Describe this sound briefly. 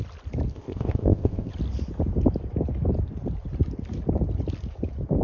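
Strong gusty wind buffeting the microphone: a low, uneven rumble that surges and eases with each gust.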